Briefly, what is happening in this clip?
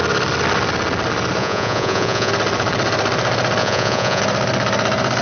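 Engine of construction-site machinery running steadily while a concrete roof slab is poured.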